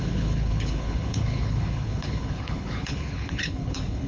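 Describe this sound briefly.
Metal spoon clinking and scraping against ceramic bowls as spice paste is scraped out onto fish, in many short, irregular clicks.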